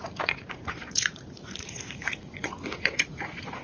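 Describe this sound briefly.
Close-miked biting and chewing of a matcha-cream cronut, its flaky laminated croissant pastry giving many sharp, irregular crackles and crunches.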